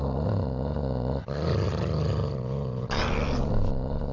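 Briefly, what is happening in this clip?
Bull terrier growling low and continuously, teeth bared.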